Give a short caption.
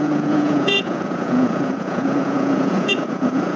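KTM RC 200 single-cylinder motorcycle engine running under way, buried in strong wind rush on the helmet-mounted microphone, with the engine note shifting now and then.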